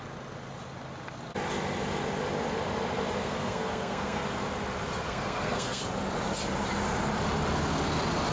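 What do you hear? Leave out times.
Road traffic: the engines of passing buses, vans and a truck running with a steady low hum over road noise.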